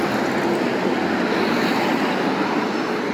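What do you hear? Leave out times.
Steady city street traffic: cars and buses passing on a busy road, picked up by a phone's built-in microphone.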